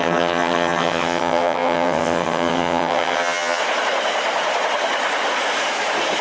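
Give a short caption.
Class 66 diesel freight locomotive.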